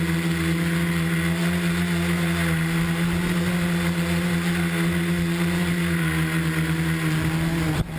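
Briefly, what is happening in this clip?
Tricopter's electric motors and propellers running with a steady, loud hum, heard from the GoPro mounted on the craft.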